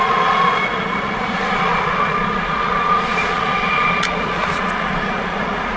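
MD 902 Explorer medevac helicopter running on the ground with its main rotor turning, its twin turbine engines giving a steady high whine over the rotor noise before lift-off.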